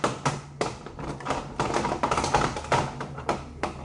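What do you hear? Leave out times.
Rapid, irregular clicking and clattering of hard plastic toy parts being handled.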